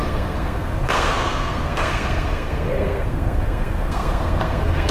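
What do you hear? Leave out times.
Badminton rackets striking a shuttlecock in a rally: about six sharp hits at uneven intervals, each ringing briefly in the hall, over a steady low rumble.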